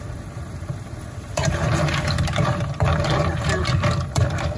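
Clams in a wok sizzling low and steadily. From about one and a half seconds in, a wooden spatula stirs them through the seasonings, with repeated sharp clicks of shells clattering and scraping against the pan.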